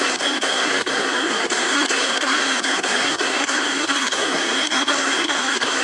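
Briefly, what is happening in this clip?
Shortwave receiver's speaker hissing with AM static as its tuning knob steps through empty 27 MHz CB channels, with faint clicks scattered through the hiss.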